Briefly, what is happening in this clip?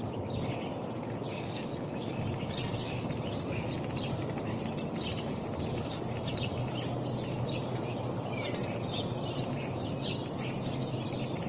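Many birds chirping in quick, overlapping short calls, over a steady low hum.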